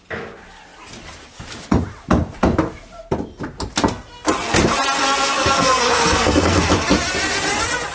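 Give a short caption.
Wooden trim being pried loose, a run of cracks and knocks.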